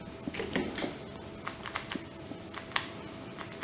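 A handful of faint, irregularly spaced clicks from a handlebar button on a KuKirin G2 Pro electric scooter being pressed repeatedly to open its settings menu; the clearest click comes about three seconds in.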